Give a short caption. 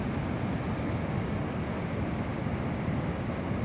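Muddy floodwater from a river in spate rushing and churning over rocks in rapids, a steady loud rush of turbulent water.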